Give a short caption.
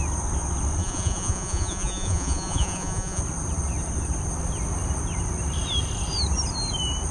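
Wetland ambience of insects trilling in steady high-pitched drones.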